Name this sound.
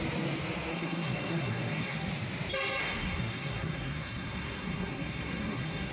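traffic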